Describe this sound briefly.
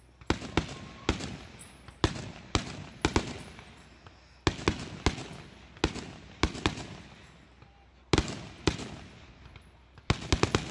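Aerial fireworks shells bursting in a steady barrage of sharp bangs, often two or three in quick succession, each dying away in a short echo before the next.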